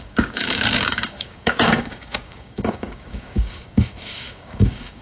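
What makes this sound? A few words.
tape runner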